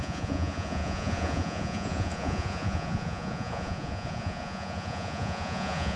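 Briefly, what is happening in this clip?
Case CX330 excavator's Isuzu six-cylinder turbo diesel running under hydraulic load as the boom and arm are worked.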